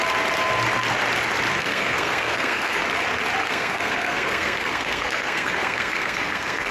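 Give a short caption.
Concert audience applauding.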